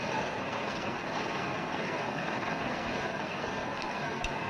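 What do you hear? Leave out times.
Dense city street traffic.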